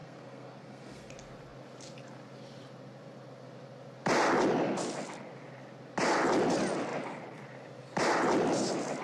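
Three loud revolver shots about two seconds apart, each with a sharp crack and a short echoing tail, fired inside a moving ambulance over the steady drone of its engine and road noise.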